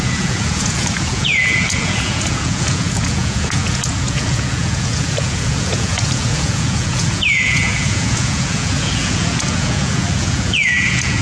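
Three short high calls, each sweeping down in pitch and settling briefly on a lower note, about one and a half, seven and a half and ten and a half seconds in, over a steady low rumble.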